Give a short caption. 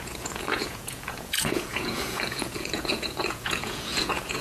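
A person chewing salmon sushi close to the microphone.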